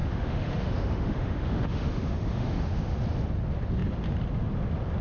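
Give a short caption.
Wind buffeting the microphone of a camera moving fast downhill: a steady, loud, low rumble of rushing air.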